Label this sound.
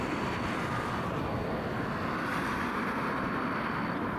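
turboprop aircraft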